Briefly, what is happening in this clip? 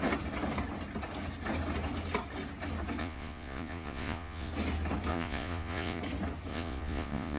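Garbage truck running with a steady low engine drone, overlaid by repeated clanks and knocks from the collection work.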